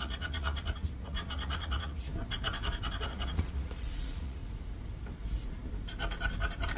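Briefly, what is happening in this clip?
Scratch-off lottery ticket being scratched with a hand-held scratching tool: two spells of quick, faint scraping strokes, with a short soft hiss in the pause between them.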